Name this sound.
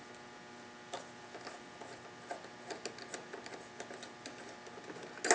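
socket wrench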